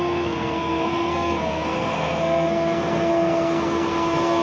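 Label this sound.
skid-steer loader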